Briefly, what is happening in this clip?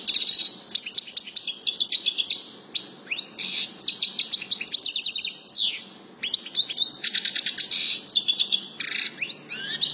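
Caged European goldfinch of the large 'major' form singing.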